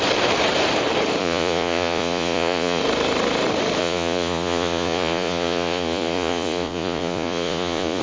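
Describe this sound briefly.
Motorcycle engine running at a steady pace while riding a dirt track, heard from on the bike.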